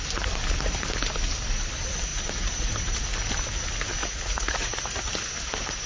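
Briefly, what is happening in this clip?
Footsteps on a trail: irregular crunches and taps over a steady low rumble.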